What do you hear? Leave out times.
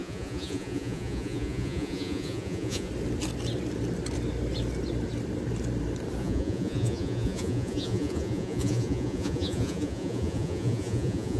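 Steady low engine or motor hum, holding a constant level, with faint short high chirps scattered through it.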